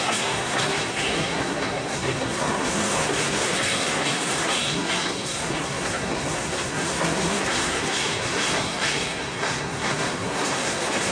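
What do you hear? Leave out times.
Empty covered hopper cars of a freight train rolling past close by: steady, loud rumble and clatter of steel wheels over rail joints, with faint high wheel squeal at times.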